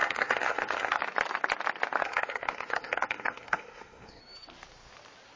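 Crowd applause from the stands, thinning to a few scattered claps and dying out about four seconds in.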